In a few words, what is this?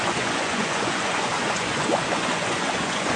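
stream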